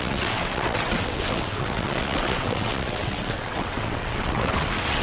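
Wind buffeting the microphone over the steady rush of water along the hull of a fast-running boat, with a low rumble underneath.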